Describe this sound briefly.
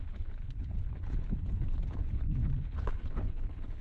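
Mountain bike riding down rocky, loose singletrack: wind buffeting the camera microphone, with tyres crunching over gravel and stones and the bike rattling in sharp ticks and knocks.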